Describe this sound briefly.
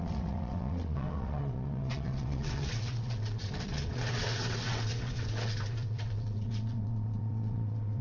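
Rally car engine heard from inside the cabin, driven hard on a gravel stage.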